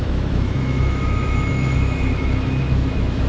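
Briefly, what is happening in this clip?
Sailing catamaran's engine running steadily under way, a low drone, with wind noise on the microphone.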